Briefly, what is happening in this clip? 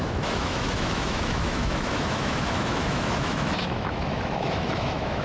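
Ocean surf breaking and washing in over a beach of rounded cobbles, with wind buffeting the microphone. The sound shifts abruptly in level and tone several times.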